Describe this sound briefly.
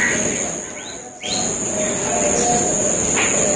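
Morning outdoor ambience: a steady high insect trill with a few short bird chirps over it.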